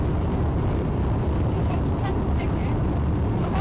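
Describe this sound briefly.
Steady loud roar of an Airbus A340-300's four jet engines and airflow heard inside the passenger cabin as the airliner rolls on the ground, with a few light knocks and rattles.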